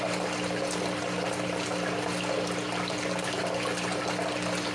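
Water running steadily through a small sluice box's gold trap, over a steady low hum.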